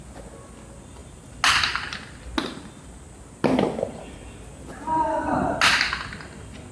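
A hard jai alai ball (pelota) cracking against the fronton's walls and floor during a rally: four sharp, echoing cracks, the loudest about six seconds in.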